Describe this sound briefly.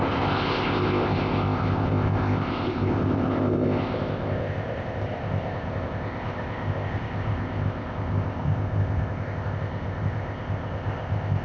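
Jet airliner engines.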